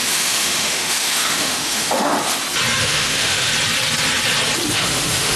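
Straw rustling as it is stuffed into the firebox of a brick cooking stove, then the straw fire burning with a steady crackling hiss.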